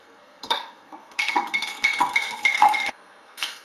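Crumpled aluminium foil being handled, crinkling and clinking: a couple of single clicks, then a quick run of crackles lasting about a second and a half, and one more click near the end.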